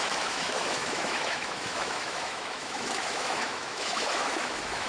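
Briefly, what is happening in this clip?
Small waves lapping and washing in at the water's edge, rising and falling in repeated swells.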